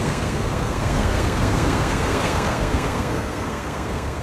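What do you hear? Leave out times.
Water rushing and splashing along the hull of a sailing yacht under way, with wind buffeting the microphone as a low rumble.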